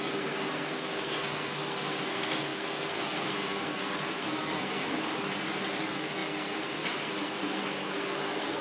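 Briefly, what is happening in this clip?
Steady mechanical drone of heavy machinery at an aggregates works, with several low, even hum tones over a broad rushing noise.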